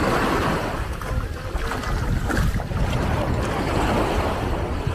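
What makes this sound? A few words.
ocean waves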